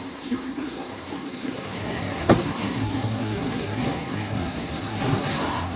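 A steady rush of running water under faint background voices, with two short clicks: one just after the start and one near two and a half seconds in.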